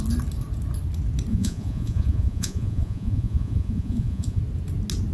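A budgerigar nibbling at a hanging wooden chew toy: faint, scattered sharp clicks of beak on wood, the loudest one near the end.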